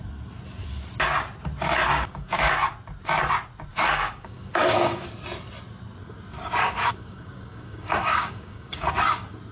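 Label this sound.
food preparation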